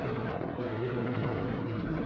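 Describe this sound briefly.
P-47 Thunderbolt fighters' Pratt & Whitney R-2800 radial piston engines running at takeoff power, a loud, steady drone with a deep hum, as the first pair of planes takes off.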